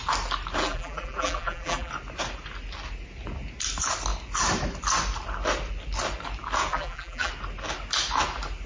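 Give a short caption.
Close-miked eating: crisp bites into raw cucumber and chewing, with irregular sharp crunches between quieter wet chewing sounds.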